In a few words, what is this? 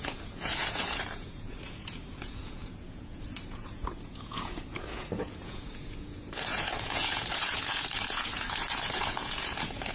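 biscuit wrapper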